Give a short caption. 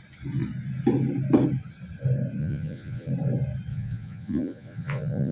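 Vegetables and tomato paste sizzling in a hot frying pan as they are stirred with a wooden spoon.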